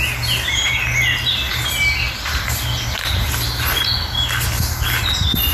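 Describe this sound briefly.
Small birds chirping and singing among the trees, over a steady low rumble, with footsteps on twigs and leaf litter of the woodland floor.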